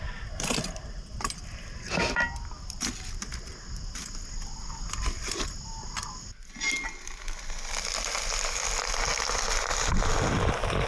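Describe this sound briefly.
Cast-iron Dutch oven and its lid clinking against a lid lifter and tongs over a campfire.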